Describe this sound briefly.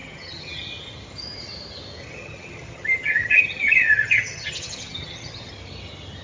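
Dawn-chorus birdsong in early spring.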